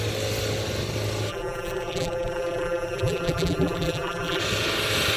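Engine of a tracked rice-hauling carrier running steadily as it drives over the field, growing louder near the end as it comes closer.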